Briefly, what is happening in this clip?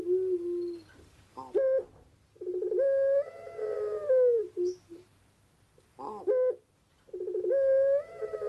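Female puter pelung (a long-cooing Barbary dove) giving its rhythmic 'crying' coo.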